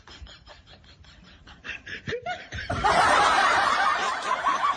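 A quick run of ticks, about six a second, then a short vocal cry, and from about three seconds in loud laughter.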